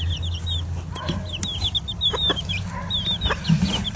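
Silkie and leghorn chicks peeping continuously in short, high, falling chirps, several a second, over a steady low hum, with a few scattered clicks.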